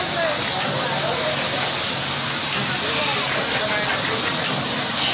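Steady hiss of steam escaping around the cylinder and pipework of an old stationary steam engine and its boiler.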